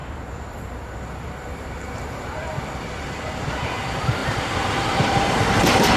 Traffic sound, Train traveling through, Construction sound
Zoom H6 +Rode NT4
Hsinchu City, Taiwan, 13 February 2017